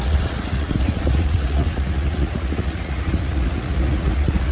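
Crankshaft grinding machine running: a steady low hum with a faint steady whine over general machine noise, and scattered light clicks.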